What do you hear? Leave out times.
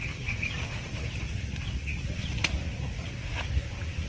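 Soft rustling and clicking from a disposable diaper being fastened and smoothed, over a low steady rumble, with a few short high chirps.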